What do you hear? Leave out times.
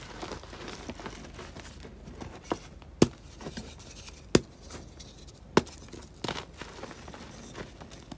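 A heart-shaped gym chalk reform being broken and crushed by hand: irregular sharp snaps as chunks crack off, among gritty crunching and crumbling into loose chalk powder.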